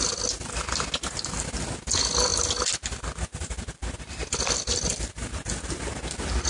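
Sphynx mother cat purring low and steady while her newborn kittens suckle, with soft wet clicking and smacking from the nursing. One sharper click stands out about two and a half seconds in.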